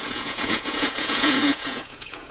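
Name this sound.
noodle slurping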